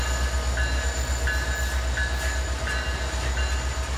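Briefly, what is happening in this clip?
BNSF freight train's diesel locomotive air horn sounding a chord in three blasts.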